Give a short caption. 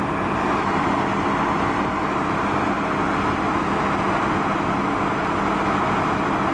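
Mack six-cylinder diesel engine of a 1977 Mack RS600L crane truck running steadily at an even speed.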